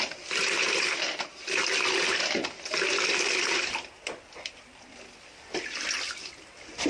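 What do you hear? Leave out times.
Spin mop head turning in soapy water in the wash side of a spin mop bucket.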